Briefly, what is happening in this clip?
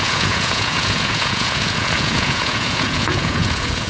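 Food frying in a pan held over an open wood fire.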